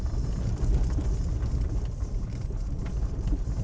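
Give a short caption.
A car driving slowly along a muddy, rutted dirt road, heard from inside the cabin: a steady low rumble from engine and tyres, with a few light knocks.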